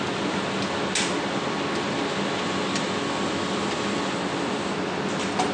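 Steady background hum, with two sharp clicks, about half a second in and again near the end, from the metal laser arm knocking against its wall mounting plate as it is held in place.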